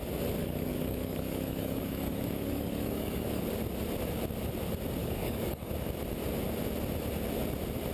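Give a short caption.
Honda Varadero 1000's carburetted 90-degree V-twin engine running under way, its pitch rising and falling as the rider rolls on and off the throttle through the bends.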